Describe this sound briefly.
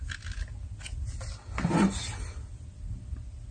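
Handling noises of a plastic motorbike tail light and a wooden-handled tool: scraping and rubbing.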